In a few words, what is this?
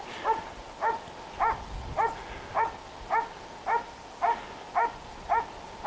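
dog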